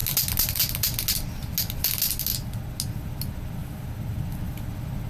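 Pencils and pens clacking and rattling against each other in a full pencil cup as they are rummaged through and pulled out: a quick flurry of clicks, a second shorter flurry, then a few single taps.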